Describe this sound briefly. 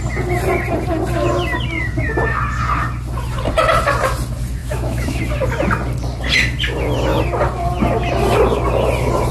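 Several chickens clucking continuously in short, overlapping calls.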